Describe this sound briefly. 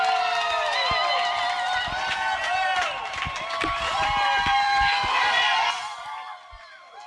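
A flock of birds calling over each other in many overlapping honking calls.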